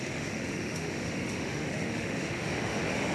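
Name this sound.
crickets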